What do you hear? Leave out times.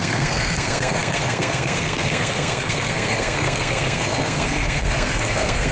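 Steady splashing and pouring of a jet of water spouting from a pipe and falling into a pond.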